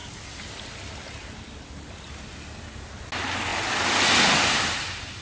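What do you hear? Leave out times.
Small ocean waves lapping and washing up a sandy beach.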